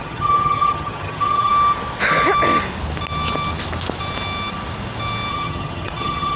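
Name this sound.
reversing beeper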